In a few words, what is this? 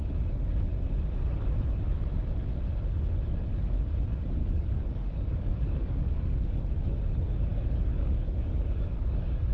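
aircraft engine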